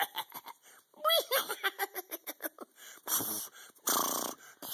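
A man's wordless vocal noises: giggling and breathy laughing in short bursts, with pitched sounds that swoop up and down and a few longer breathy blows near the end.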